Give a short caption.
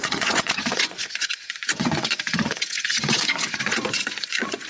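Workshop handling noise: scattered clicks, taps and rattles of tools and wood being moved on a bench.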